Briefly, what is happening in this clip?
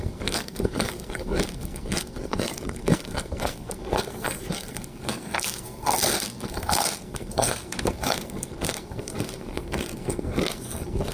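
A person biting and chewing crusty fougasse bread: a run of crisp crunches.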